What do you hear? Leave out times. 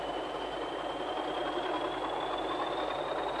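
Diesel locomotive hauling a train of coal hopper wagons.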